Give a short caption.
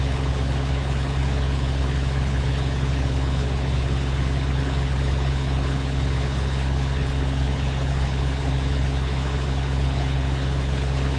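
A steady low hum made of several held tones that does not change.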